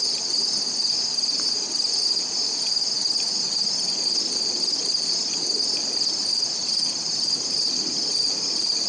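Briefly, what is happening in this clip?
Insects chorusing in the woods: a steady, high-pitched, rapidly pulsing trill that holds unbroken throughout.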